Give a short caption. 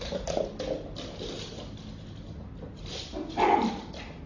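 Small dog growling and yipping in play with a toy.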